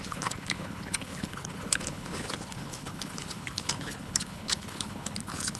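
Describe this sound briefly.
Several people chewing and smacking their lips while eating roasted chicken by hand: irregular small clicks and smacks, over a faint steady low hum.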